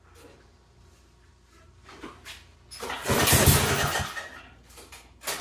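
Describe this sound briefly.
Antique Toro Snow Hound 20 snowblower's small gasoline engine being started.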